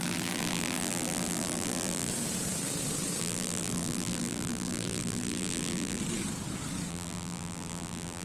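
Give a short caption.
Several go-kart engines buzzing steadily as the karts race around a dirt oval.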